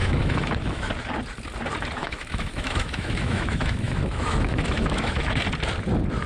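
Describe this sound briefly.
Mountain bike descending a dirt trail, heard from a camera mounted on the rider or bike: wind buffeting the microphone with tyres running over dirt and pine needles and the bike rattling and clattering over bumps.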